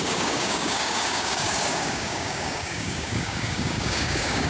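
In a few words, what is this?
waves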